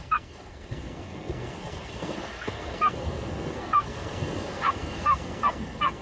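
A bird giving about eight short, sharp calls, spaced unevenly, over the steady wash of surf.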